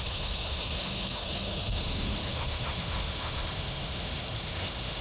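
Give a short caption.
Pit bull-type dog panting hard with its mouth open, in a steady rhythm, as it rests and cools down after excitement.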